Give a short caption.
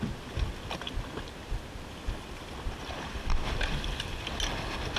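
Small fishing boat drifting on the water: a low steady wash of water and wind with scattered sharp clicks and knocks on the boat.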